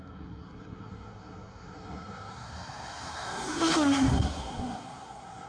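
Seagull Sport Cruiser RC model airplane making a low pass: its motor's hum grows louder as it approaches, peaks with a whoosh about three and a half seconds in, then drops in pitch and fades as it flies away.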